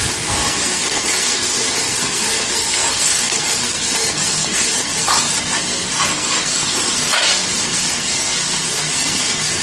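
Canon inkjet printer printing a page: a steady mechanical hum of the print head and paper feed, with scattered clicks and one sharp click about seven seconds in.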